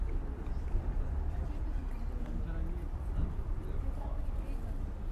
on a parking area in the late afternoon, dofferent kind of wheel traffic passing by
soundmap international: social ambiences/ listen to the people in & outdoor topographic field recordings